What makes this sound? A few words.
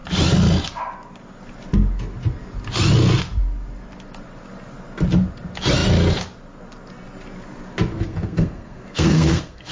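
impact driver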